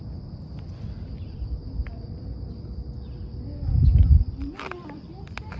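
Steady high-pitched trill of insects in the background. About three and a half seconds in comes a brief low rumble, followed by a few light clicks.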